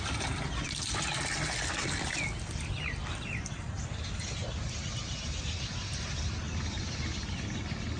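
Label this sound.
hand pump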